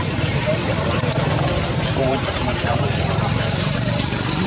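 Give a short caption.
Outdoor ambience: a steady low rumble like a vehicle engine running nearby, with faint, broken distant voices over it.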